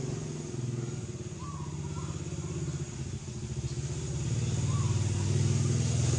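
A motor engine running steadily, growing louder from about four seconds in.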